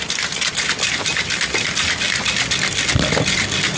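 Rapid, steady rattling made of many sharp clicks, about eight a second.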